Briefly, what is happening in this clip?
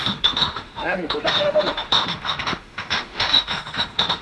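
Film soundtrack.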